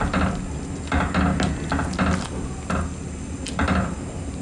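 Wooden chopsticks stirring ramen noodle soup in a stainless steel pot: an irregular run of short clacks and splashes as the sticks move through the broth and knock the pot.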